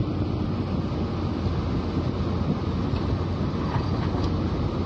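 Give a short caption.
Caterpillar hydraulic excavator's diesel engine running steadily under load, close by, while the machine swings and dumps a bucket of dirt into a dump truck.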